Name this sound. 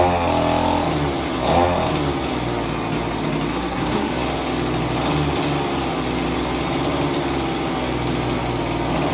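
toy chainsaw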